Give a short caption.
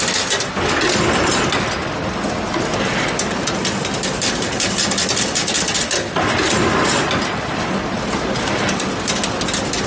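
Automatic 3000 mm chain link fence weaving machine running.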